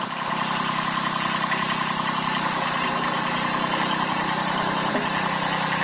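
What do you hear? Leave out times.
Kubota B7001 tractor's small diesel engine running steadily while it winds in a hoist cable.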